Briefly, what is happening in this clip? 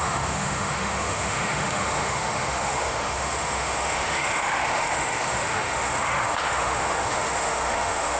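Insects chirring in a steady high-pitched drone, with a handful of sharp, widely spaced clicks.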